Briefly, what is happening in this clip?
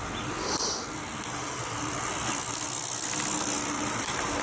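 Outdoor street ambience with steady road traffic noise.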